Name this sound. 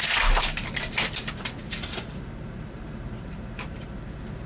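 card pack wrapper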